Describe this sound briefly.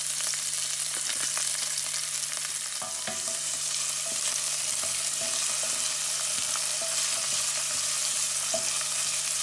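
Chopped onion and celery sizzling in hot oil in a stainless steel pot.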